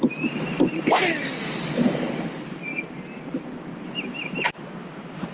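A cast with a baitcasting rod and reel: about a second in, a swish as the lure flies out and the line pays off the spool, the whir dropping in pitch as the spool slows. Scattered clicks and knocks of the reel and rod handling come before and after.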